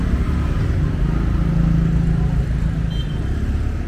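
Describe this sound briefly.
Street traffic.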